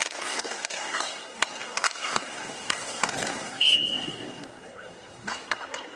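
Inline hockey play: skate wheels rolling on the rink surface, with sticks clacking and knocking. A short, sharp referee's whistle blast comes about three and a half seconds in.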